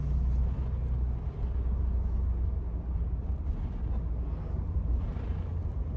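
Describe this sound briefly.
Ford 6.7 L Power Stroke V8 turbodiesel heard from inside the cab of an F-350 dually, running an aftermarket level-5 tune. Three gentle pulls.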